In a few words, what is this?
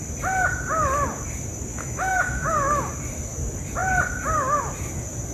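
bird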